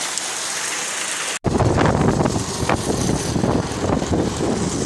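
Steady rain hiss, then after an abrupt cut about one and a half seconds in, a motor scooter riding along a wet road, with wind buffeting the microphone.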